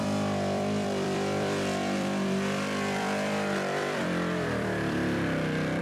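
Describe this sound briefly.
Chevrolet pickup's small-block V8 running at sustained full throttle under heavy load while pulling a weight-transfer sled.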